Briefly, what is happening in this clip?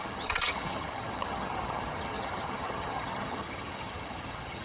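A few sharp clicks and knocks over steady outdoor background.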